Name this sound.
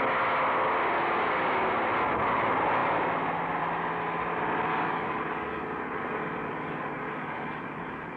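vehicle engine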